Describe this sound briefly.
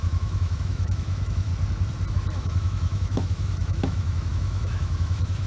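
ATV engine idling steadily, a low even hum.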